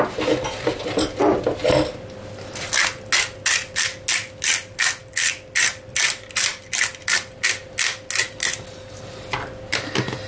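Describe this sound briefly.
Hand-turned salt mill grinding sea salt.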